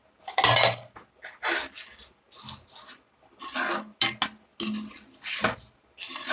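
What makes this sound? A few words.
spoon and pan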